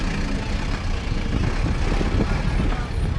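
Passenger bus engine running close by in street traffic, a steady low drone.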